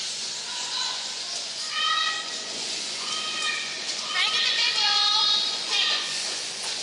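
Women curlers' drawn-out shouted calls in an arena: several long, high-pitched yells, some held on one pitch and some sliding, loudest about halfway through, over steady arena noise.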